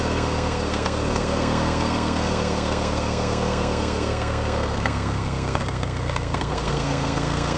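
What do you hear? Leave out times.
V-twin motorcycle engine running under way, heard from the rider's seat. The engine note holds fairly steady for long stretches.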